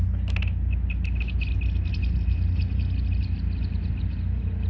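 Something thrown onto thin pond ice lands with a few sharp clicks, then skitters away across it in a quick run of ticks with a high ringing tone that fades out over about four seconds. A steady low rumble lies underneath.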